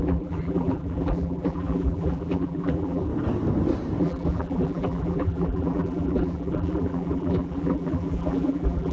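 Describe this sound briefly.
Freight train cars rolling past close by: steel wheels clicking over the rail joints above a steady rumble.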